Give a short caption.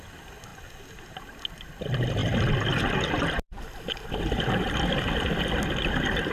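Scuba diver breathing through a regulator, heard underwater.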